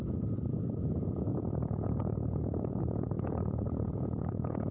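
Steady drone of a motorboat engine running at speed, mixed with the rush of water.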